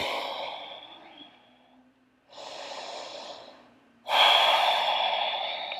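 A person breathing slowly and audibly through the nose: three long breaths, the first and last louder, the middle one quieter.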